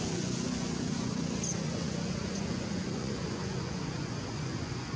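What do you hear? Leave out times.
Outdoor background noise.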